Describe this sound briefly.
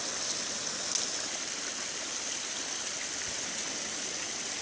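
Muddy stream water pouring over a low dam of logs and brush, a steady rushing cascade.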